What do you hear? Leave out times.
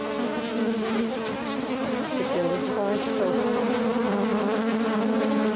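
Honeybees buzzing around an open hive.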